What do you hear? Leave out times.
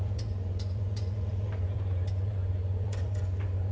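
A large engine running steadily with a deep, even hum, while several sharp metallic clinks and knocks sound at scattered moments.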